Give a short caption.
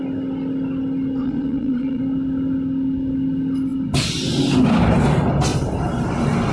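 Small CNC milling machine humming steadily.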